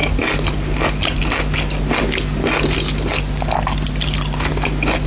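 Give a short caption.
Close-miked chewing and biting of food: a dense, irregular run of crisp crunches and smacks, including a bite into a crunchy pickled gherkin, over a faint steady low hum.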